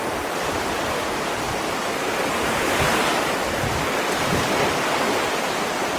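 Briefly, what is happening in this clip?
Ocean surf breaking on a sandy beach.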